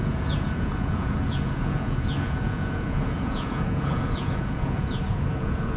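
A steady low machinery hum, with faint, short, high chirps that fall in pitch about once a second, like small birds calling.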